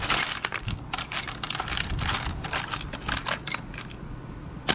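Loose steel and brass bushings, spacers and washers clinking and rattling against each other and the metal tray as a hand rummages through them. The clinking is busy for the first three and a half seconds, then there is one sharp clink near the end.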